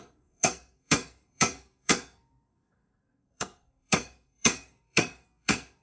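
Claw hammer striking a large steel center punch against a steel lawn mower handle tube clamped in a vise, folding down a dent in the tube. Two runs of five sharp metal-on-metal strikes, about two a second, each with a short ring, with a brief pause between the runs.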